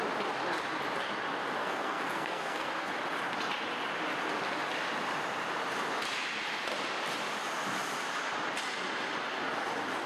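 Steady rushing ambience of an indoor ice rink during hockey practice, with a few sharp clacks of sticks and pucks.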